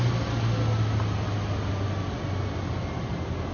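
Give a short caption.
Grizzly cabinet table saw with a dado blade running, cutting a quarter-inch-deep dado across a cherry board.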